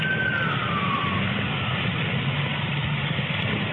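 An emergency vehicle's siren holds one steady tone, then slides down in pitch and dies away within the first second and a half. Under it runs a steady low vehicle rumble.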